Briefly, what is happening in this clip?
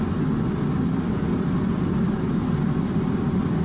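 Steady low mechanical drone, its level and pitch unchanging.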